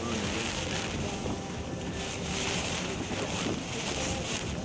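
Storm wind from Hurricane Irene buffeting the microphone, with waves breaking against a ferry's bow over a heavy, steady low rumble.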